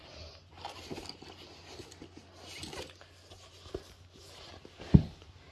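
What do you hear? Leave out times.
Handling noise as paperback books are moved about and laid on a wooden floor: soft rustles, scrapes and clicks.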